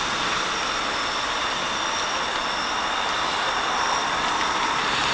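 Steady hiss of light drizzle, with two steady high-pitched tones over it.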